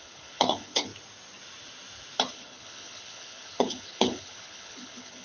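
A cooking utensil knocking sharply against a pan of stir-fried mustard greens and tempe, five clacks spread over about four seconds, over a faint steady hiss.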